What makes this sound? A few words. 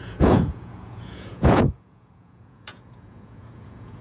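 metal parts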